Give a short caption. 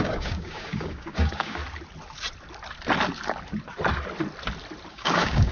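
Sea water slapping and splashing against the hull of a small outrigger fishing boat, in irregular surges with low thumps.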